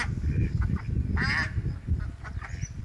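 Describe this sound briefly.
Ducks quacking in quick runs of short, repeated calls, over a low rumble.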